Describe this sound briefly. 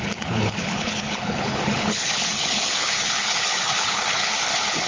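Crabs frying in hot oil in an iron wok over a wood fire.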